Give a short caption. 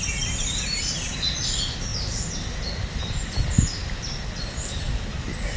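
Songbirds singing and chirping, many short repeated phrases overlapping, over a low steady rumble.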